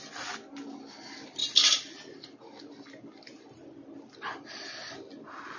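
A person eating masala Maggi instant noodles, with wet chewing and slurping of the noodles. There is a sharp, loud slurp about one and a half seconds in and shorter ones later, with soft clinks from the glass bowl.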